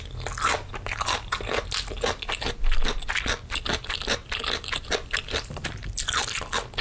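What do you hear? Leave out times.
Close-up eating sounds.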